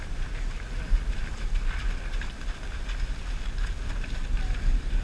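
Steady low wind rumble on the microphone of a camera worn by a rider on a walking horse, with a few faint knocks of hoofbeats and tack.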